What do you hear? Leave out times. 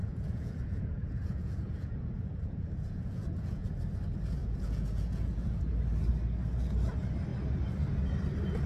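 Steady low rumble of road traffic, with heavy trucks among it.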